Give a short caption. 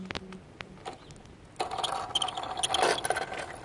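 Plastic Lego landing-gear wheels and bricks clicking and scraping over rough concrete.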